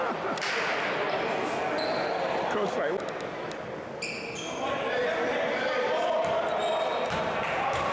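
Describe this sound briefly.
Crowd voices and shouting echoing in a school gym during a basketball game.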